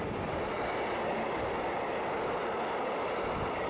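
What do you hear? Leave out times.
Intermodal freight train of container and swap-body flat wagons rolling past at speed: a loud, steady rumble and clatter of wheels on rail with faint high whining tones.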